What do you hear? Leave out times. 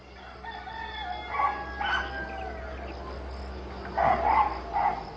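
Rooster crowing and chickens clucking: scattered short calls.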